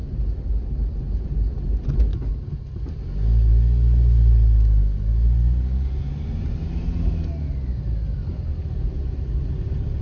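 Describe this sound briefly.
Car engine and road noise heard from inside the moving car, a steady low rumble with the engine note rising and falling as the car speeds up and eases off.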